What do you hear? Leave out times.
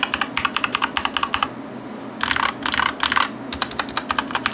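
Typing on a DIERYA DK63 60% mechanical keyboard with coated ABS keycaps.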